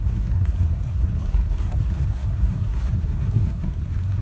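Car driving on an unpaved dirt track, heard from inside the cabin: a steady low rumble of engine and tyres on the rough surface.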